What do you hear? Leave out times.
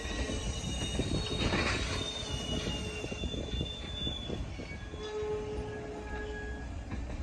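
Train of Caltrain gallery passenger cars rolling slowly into a rail yard, a steady low rumble with clicks from the wheels, and the steel wheels squealing on and off in high tones as they grind through the yard's curves.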